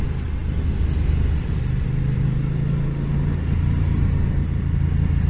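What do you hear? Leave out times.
Yamaha motorcycle's engine and exhaust heard from the rider's seat while riding, over a steady rush of wind.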